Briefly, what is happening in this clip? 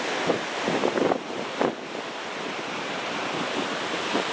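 Pacific surf breaking and washing up a beach as a continuous rushing wash that swells and eases with the waves, with wind buffeting the microphone.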